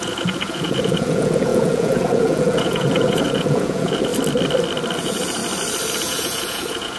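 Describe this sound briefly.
Scuba diver's regulator breathing underwater.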